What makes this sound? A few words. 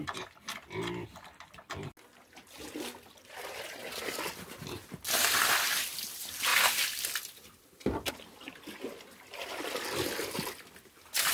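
water splashing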